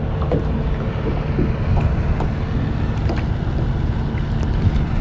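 Wind buffeting the microphone, with scattered small splashes and drips from a kayak paddle stroking through the water.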